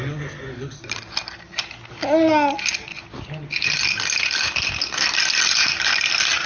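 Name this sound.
baby rattle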